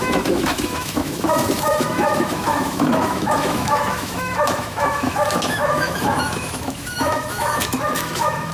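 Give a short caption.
A group of Belgian Malinois puppies yapping and barking as they play, short high calls coming in repeated bursts, with a few louder barks.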